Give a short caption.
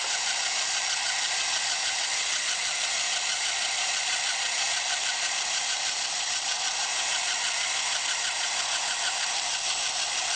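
Small electric gear motor of a homemade chipboard model crawler tractor running steadily, with the rattle of its wooden track shoes as it crawls over stacked boards.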